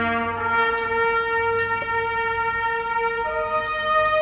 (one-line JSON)
{"title": "Crematorium, Strasnice", "date": "2011-03-28 12:10:00", "description": "Funeral Celebration of Ladislav Novak, famous stopper of Dukla Praha FC who was big star in 50ies and 60ies and in the silver team at the world cap in Chili.", "latitude": "50.08", "longitude": "14.48", "altitude": "242", "timezone": "Europe/Prague"}